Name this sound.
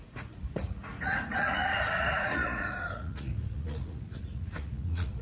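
rooster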